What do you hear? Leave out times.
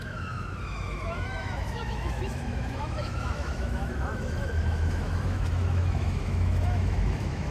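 Emergency-vehicle siren in the street.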